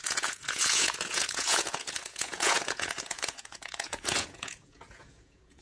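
Foil wrapper of an Upper Deck hockey card pack crinkling and tearing as it is opened by hand, a quick run of crackling rustles that stops about four and a half seconds in.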